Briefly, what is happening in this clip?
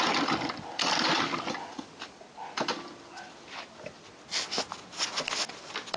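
Honda Spree NQ50's 49 cc two-stroke engine being kickstarted again and again.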